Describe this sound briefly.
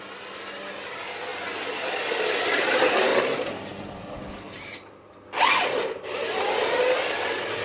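The brushed electric motor and drivetrain of an FTX Banzai 4WD RC drift car whining as it is driven, rising and falling in pitch with each burst of throttle. Its hard plastic tyres scrub on block paving.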